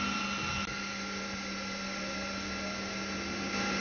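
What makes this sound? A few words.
laser cutter fan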